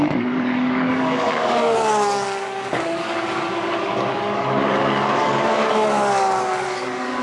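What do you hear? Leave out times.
GT3 race car engines on a circuit. The engines pull up through the gears with sharp upshifts, and several cars pass at speed, the note dropping in pitch as each goes by.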